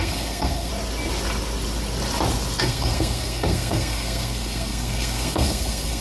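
Wooden spatula stirring a thick pigeon curry in an aluminium pot, knocking and scraping against the pot several times over the low sizzle of the simmering gravy.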